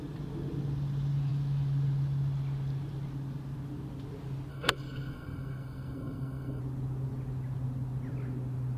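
A 6-iron striking a golf ball off the turf: one sharp click about five seconds in. Under it runs a steady low mechanical hum.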